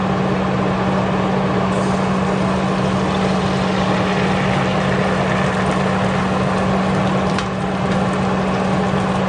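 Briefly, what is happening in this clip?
Eggs frying in hot sausage grease in a cast-iron skillet: a steady sizzle, over a constant low hum.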